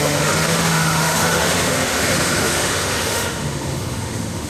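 A 4x4 SUV's engine running hard under load as it climbs a steep sand dune, with a loud hiss over it. About three and a half seconds in, the hiss and the engine ease off.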